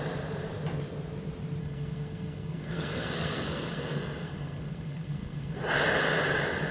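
A man breathing slowly and deeply through the nose while holding a yoga pose: three long, soft breaths a couple of seconds apart.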